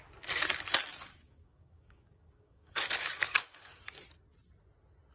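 A plastic zip bag of replacement plow-cable parts rustling as it is handled, with small metal parts clinking inside, in two short bursts.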